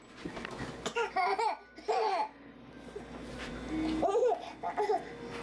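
Infant twins laughing and babbling in short high-pitched bursts: once at the start, a cluster about a second in, and again about four and a half seconds in.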